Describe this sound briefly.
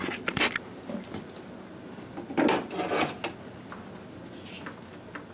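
Plastic clicks, knocks and rubbing as the LED ring of a Ninebot One electric unicycle is worked and pressed back onto its plastic side shell, with a handful of louder knocks spread through.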